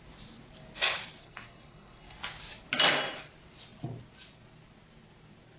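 Hands handling a pink EVA foam petal and plastic moulds on a cutting mat: a few short rustles and scrapes, the loudest about two and a half seconds in, and a soft knock about a second later.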